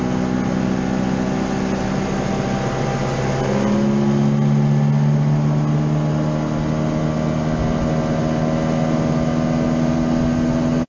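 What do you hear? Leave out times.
A skiff's outboard motor running under way and accelerating, its pitch climbing in several steps as the boat picks up speed.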